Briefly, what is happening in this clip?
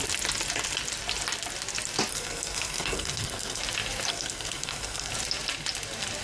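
Rice-and-egg fritters sizzling in hot oil in a clay cazuela. A steady hiss is broken by frequent sharp, irregular crackles and pops as loose grains of rice spatter in the oil, with a spatula moving the fritters about.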